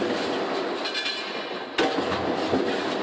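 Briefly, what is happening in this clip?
Stamping press cycling on its die set.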